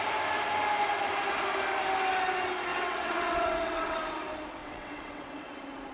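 Berlin S-Bahn class 480 electric train running past and away, its drive whining in several tones that slowly fall in pitch over the rumble of wheels on rails. The sound fades from about four seconds in.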